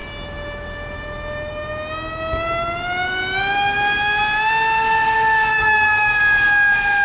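Electric motor and propeller of a Z84 RC flying wing whining overhead. The pitch climbs and the sound grows louder over the first half, then sags slowly as the wing passes.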